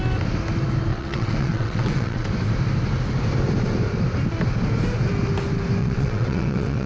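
Wind buffeting the microphone over the engine and road noise of a Yamaha NMax scooter cruising steadily at about 55–60 km/h. A faint held tone comes and goes twice.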